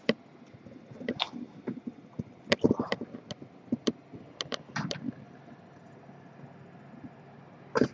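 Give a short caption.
Irregular clicks and knocks of hands and camera handling against a PC case.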